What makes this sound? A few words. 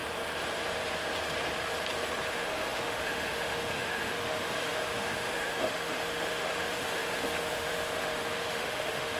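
heavy machinery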